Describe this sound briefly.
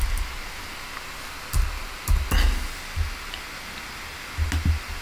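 A few computer keyboard keystrokes and mouse clicks, scattered with pauses between them, as a value is typed into a form field.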